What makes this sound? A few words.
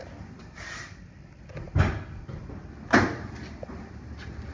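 car hood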